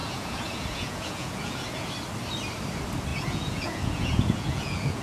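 Birds chirping, short calls scattered throughout over steady background noise, with a brief low rumble about four seconds in.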